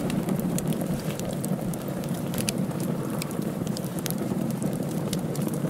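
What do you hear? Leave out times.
Wood logs burning in a fireplace, crackling faintly: irregular sharp pops and snaps over a soft, steady rush of flame.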